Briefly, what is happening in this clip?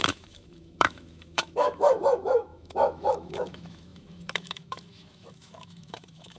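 Kitchen preparation sounds: scattered clicks and knocks of cookware and utensils.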